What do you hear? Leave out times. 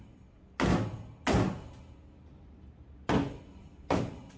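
Hammer blows on a furnace's sheet-metal cabinet.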